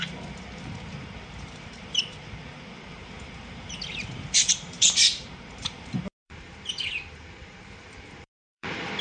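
Budgerigar chirping: short, high calls every second or two, with a louder cluster about four and a half seconds in.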